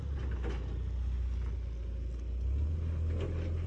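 Forklift engine running steadily as the forklift drives up to the flatbed trailer to unload it, a low, even rumble.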